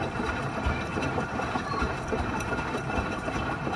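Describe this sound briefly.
Gorenje WA65205 front-loading washing machine in a wash cycle: the drum turning with its motor humming steadily, water sloshing in the drum, and irregular low thuds.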